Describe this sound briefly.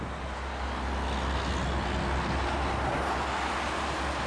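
Road traffic passing close by: vehicle engines and tyre noise.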